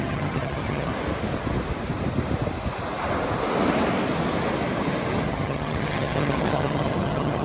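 Small sea waves breaking and washing up a sandy beach, one wave crashing with a louder rush about three and a half seconds in. Wind rumbles on the microphone underneath.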